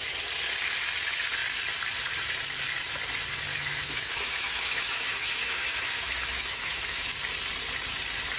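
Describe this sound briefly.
Chili-marinated tilapia going into a pan of hot oil.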